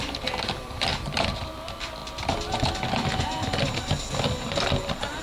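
Hands rummaging through small items in a container: irregular clicks, taps and rustling as things are moved around and picked through.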